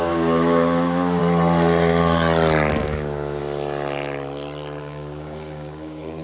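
Racing motorcycle engine held at high, fairly steady revs as the bike laps a dirt oval, with a brief rushing noise about two and a half seconds in; the engine drone then fades gradually as the bike pulls away.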